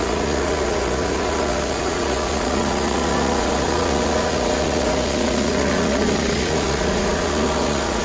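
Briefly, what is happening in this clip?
Pressure washer running steadily, feeding a 24-inch surface cleaner whose spinning spray bar blasts water onto wooden deck boards in a constant hiss.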